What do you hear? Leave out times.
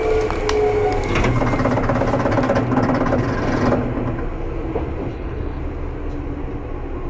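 Seibu 2000 series electric train running, heard inside the car: a traction-motor whine whose pitch falls slowly as the train slows, over a steady rumble with scattered sharp clicks from the wheels and track.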